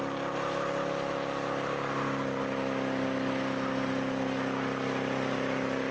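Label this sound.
truck engine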